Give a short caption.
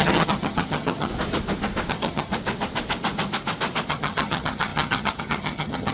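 GWR Castle Class four-cylinder 4-6-0 steam locomotive 5029 Nunney Castle working hard as it picks up speed with a passenger train, its exhaust beats coming in a fast, even rhythm.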